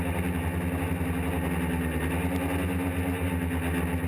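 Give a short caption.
Quadcopter's electric motors and propellers buzzing steadily, heard close up from on board.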